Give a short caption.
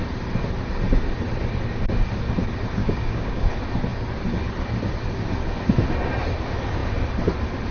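Indian Railways express train running at speed, heard from an open coach door: a steady wheel-on-rail rumble with scattered knocks from the track.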